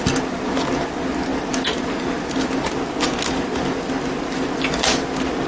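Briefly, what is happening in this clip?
Kitchen scissors snipping through king crab leg shell: scattered sharp clicks and cracks.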